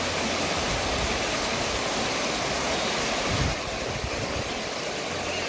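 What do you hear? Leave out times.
Shallow river rippling and rushing steadily over rocks.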